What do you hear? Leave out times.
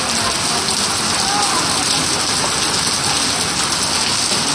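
Heavy rain pouring onto a flooded street, a steady hiss of water striking puddles and wet pavement.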